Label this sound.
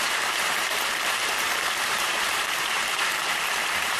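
audience applause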